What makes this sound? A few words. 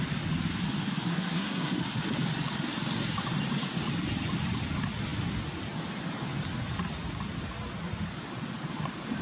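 ambient noise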